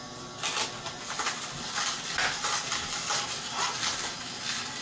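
Masticating juicer's auger crushing beet pieces pressed down the feed chute with the plunger: irregular crunching and cracking with one sharp crack about two and a half seconds in, over the low hum of the juicer's motor.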